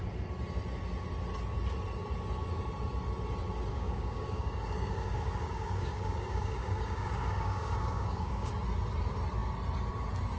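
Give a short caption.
Steady low rumble throughout, with a faint thin whine above it and a few faint clicks.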